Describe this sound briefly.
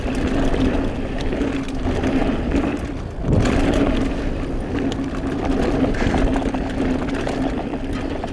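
Mountain bike coasting fast down dirt singletrack, its Hope Pro 4 rear hub's freewheel giving a steady buzz over the rattle of tyres, chain and frame.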